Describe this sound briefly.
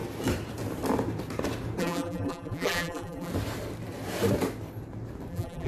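Cardboard RC-car packaging being handled as the box is opened: irregular rustles, scrapes and light knocks of cardboard.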